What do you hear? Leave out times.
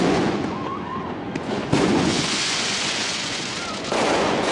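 Fireworks going off in a steady barrage.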